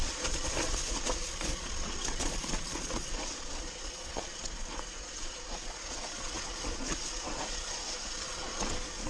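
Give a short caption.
Mountain bike descending a rough dirt forest trail, heard from the rider's camera: tyres rolling over dirt and roots, with constant rattling and knocking of the bike over bumps and a deep rumble of wind on the microphone.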